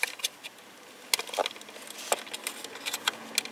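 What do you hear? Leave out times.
Scattered light clicks and taps of fingers on the plastic DRL module housing and wiring connectors under the dash.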